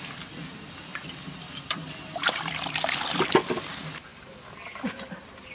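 Water heating in an aluminium kadai over a wood-fired clay stove, hissing and bubbling as it comes up to the boil, with a louder run of crackles and knocks between about two and three and a half seconds in.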